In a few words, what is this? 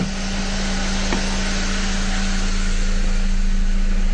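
car engine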